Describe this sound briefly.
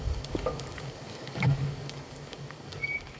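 Rain falling in dense pattering drops.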